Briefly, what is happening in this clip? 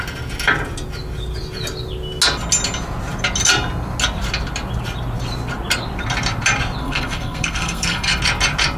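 Small ratchet wrench clicking in quick runs while nuts on a steel U-bolt clamp are tightened, with scattered sharp metallic clinks from the wrench and hardware being handled.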